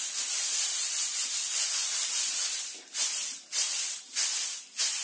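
Brown mustard seed sliding and rattling across a tilted bamboo mat as it is shaken to clean it of chaff: a steady hiss for about three seconds, then four short swishes.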